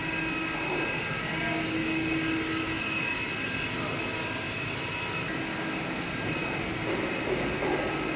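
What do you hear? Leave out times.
A screw air compressor running: a steady mechanical whine made of several held tones over an even hiss.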